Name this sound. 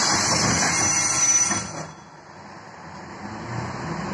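bus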